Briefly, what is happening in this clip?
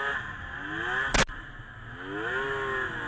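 Polaris XLT snowmobile's three-cylinder two-stroke engine revving again and again.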